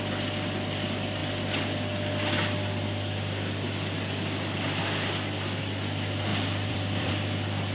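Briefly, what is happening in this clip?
Steady low hum under an even wash of noise from an aquarium room's running filtration pumps and air conditioning.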